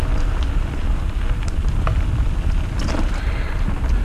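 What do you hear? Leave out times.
Mountain bike riding over a rough, rocky trail.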